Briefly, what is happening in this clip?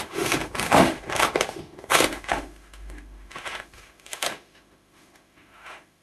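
A cardboard snack box being torn open and handled.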